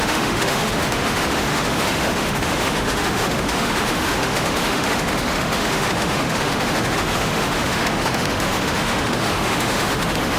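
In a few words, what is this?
wind noise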